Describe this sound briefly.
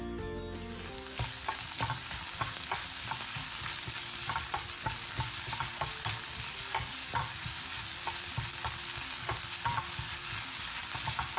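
Shrimp frying in butter in a nonstick frying pan, sizzling steadily while a wooden spatula stirs them with frequent light clacks against the pan.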